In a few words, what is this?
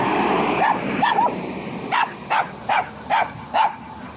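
dog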